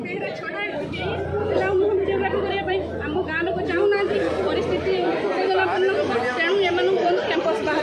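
Several people talking at once: overlapping, indistinct chatter of a small group of voices.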